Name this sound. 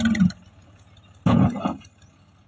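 tractor engine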